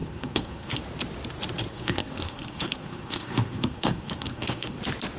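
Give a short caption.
Lock pick working the pin tumblers of a Lockwood 120N 50 mm brass padlock: small sharp metallic clicks at irregular intervals.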